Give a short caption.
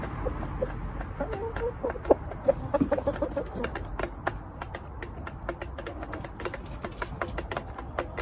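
Several hens pecking feed from a metal bowl: rapid, irregular clicks of beaks striking the metal, with soft hen clucks in between.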